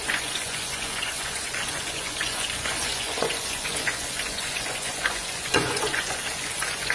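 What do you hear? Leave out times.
Sardine meatballs frying in hot oil in a pot: a steady crackling sizzle, with a few sharper clicks.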